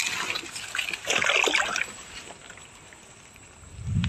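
Water sloshing and dribbling in a few short bursts as someone moves through shallow water with their hands, the loudest about one and a half seconds in. It then goes quiet, and a low rumble comes in near the end.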